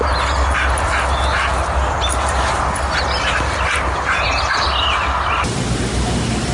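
A run of short, high animal calls, a dozen or so spread over several seconds, with wind rumbling on the microphone. After about five and a half seconds the calls and wind stop at once, leaving quiet room sound.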